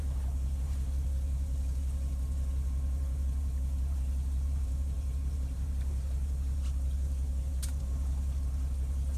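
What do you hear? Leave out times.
Fishing boat's engine running steadily at idle, a constant low hum.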